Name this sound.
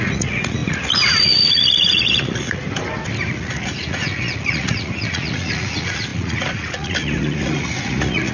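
deep frying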